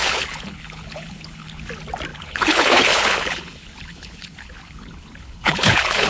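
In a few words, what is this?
fish splashing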